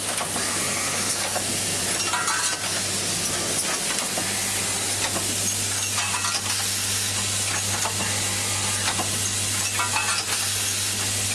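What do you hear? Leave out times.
Semi-automatic hinge assembly machine running: a steady hum from the vibratory bowl feeder under a constant metallic clatter of hinge parts.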